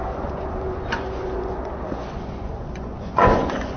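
Low steady background hum, then a single sharp clunk about three and a half seconds in as the CNG dispenser's fuel nozzle is taken off its holder.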